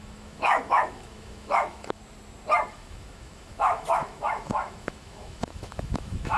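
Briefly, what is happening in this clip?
A dog barking repeatedly, in single barks and quick runs of two or three, with a few sharp clicks between them.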